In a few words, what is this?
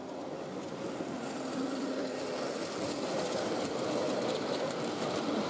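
model train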